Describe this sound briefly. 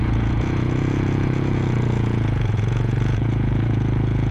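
Daytona 150cc pitbike's single-cylinder four-stroke engine running at a steady speed while riding up a gravel track, heard close up from a GoPro mounted on the bike.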